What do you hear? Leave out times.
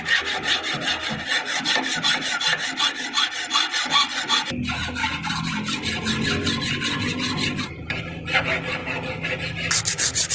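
Sandpaper being rubbed by hand over the rusty steel blade of old tin snips clamped in a vise, fast back-and-forth scraping strokes that scour the rust off. The rubbing comes in several runs with short breaks between them.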